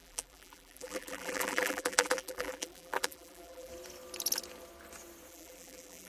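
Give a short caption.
Handling of paper on an inked printing plate.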